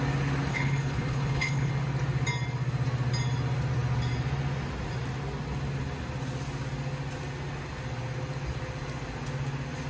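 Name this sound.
train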